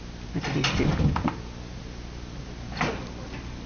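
Thumps and rattling knocks from a chinchilla leaping about against a cardboard wall and a wire cage. A cluster of knocks with deep thuds comes about half a second in and lasts about a second, and a single sharp knock follows near the three-second mark.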